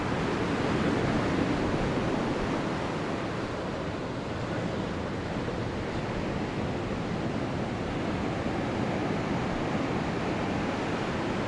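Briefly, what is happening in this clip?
Ocean surf.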